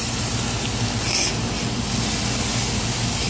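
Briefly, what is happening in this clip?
Steaks sizzling on a gas grill's grates: a steady hiss over a low hum.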